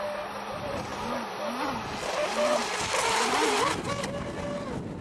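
Radio-controlled model power boats with 26cc two-stroke petrol engines racing, their engine notes rising and falling as they throttle and turn. About three and a half seconds in, one boat passes close and is loudest, with the hiss of its spray.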